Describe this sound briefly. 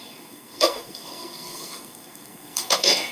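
Soft wooden clicks and knocks from a rigid heddle loom as a pick is woven.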